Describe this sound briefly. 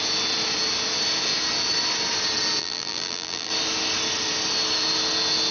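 E-sky Belt CP electric radio-controlled helicopter hovering: a steady whine of the electric motor and gears over the whoosh of the spinning rotor blades, holding an even pitch and level throughout.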